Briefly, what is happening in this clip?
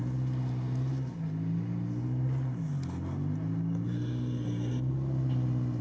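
Chevrolet Niva's engine revving under load as the SUV climbs a steep off-road slope.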